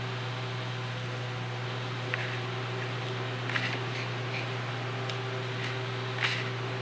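A steady low hum throughout, with a few faint, scattered clicks of a kitchen knife slicing through a tomato onto a plastic cutting board.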